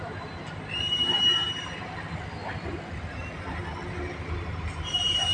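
Freight train of open hopper wagons rolling slowly with a steady low rumble, and a high-pitched wheel squeal that rises twice for about a second each, once early and once near the end.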